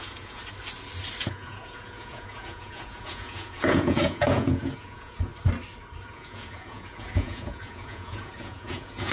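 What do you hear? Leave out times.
Dishes and utensils clinking and knocking at irregular intervals, with a faint steady hum underneath.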